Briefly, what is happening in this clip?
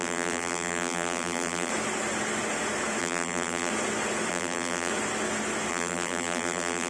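Sawmill band saw running and cutting lengthwise through a large log: a loud, steady whine of blade and motor with no letup.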